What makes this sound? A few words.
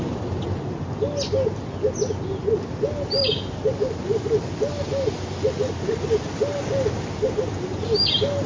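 dove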